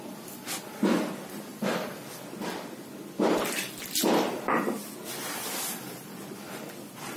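Hands rubbing and pressing flour into chakli dough on a wooden board: soft, irregular swishes and pats, with one short sharp click a little after four and a half seconds in.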